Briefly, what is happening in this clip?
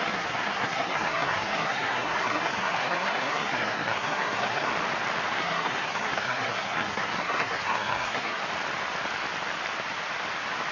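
Heavy rain falling steadily.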